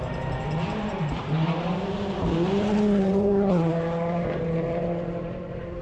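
Rally car engine revving hard, its pitch dipping and climbing to a peak about two and a half seconds in, then dropping suddenly about three and a half seconds in and holding steady.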